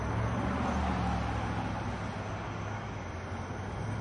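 Steady low rumble of road vehicles under a hiss, easing slightly toward the end.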